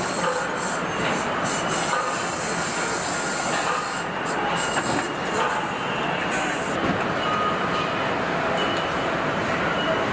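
Steady machinery din of a car assembly line, with short high squeaks and brief bursts of hiss scattered through it.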